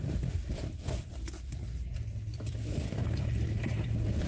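Scattered light clicks and rustles over a low steady rumble in a car's cabin.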